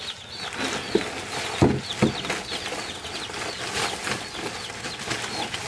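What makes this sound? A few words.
chicken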